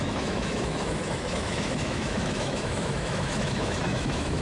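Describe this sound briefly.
Freight train cars rolling past at close range: steel wheels on the rails making a loud, steady clatter.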